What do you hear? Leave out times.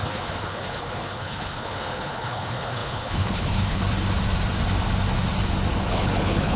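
A machine or engine running steadily with a low hum.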